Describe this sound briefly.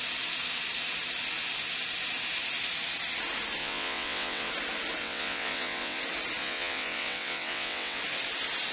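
Large vertical band sawmill running with a steady hissing whir.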